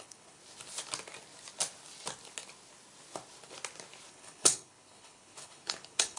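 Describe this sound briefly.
Newspaper crinkling and rustling as a cat rolls on it and paws and bites at a bundle of metal sticks.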